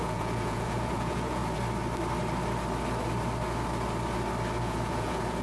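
Steady low hum with a constant hiss and a faint steady tone above it, unchanging throughout.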